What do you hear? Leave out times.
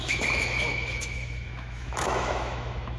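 Indoor tennis rally: sharp pops of racket strikes and ball bounces on a hard court, echoing in a large hall, with footsteps scuffing between shots.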